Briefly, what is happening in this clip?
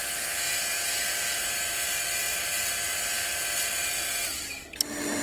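Wood lathe running while a turning tool cuts a small wooden spindle, a steady whirring with scraping.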